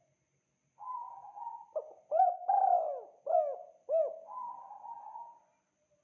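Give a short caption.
Spotted dove cooing.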